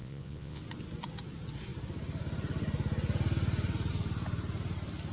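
A vehicle engine, motorcycle-like, running off-screen, swelling to its loudest about three and a half seconds in and then easing off, with a steady high thin whine above it.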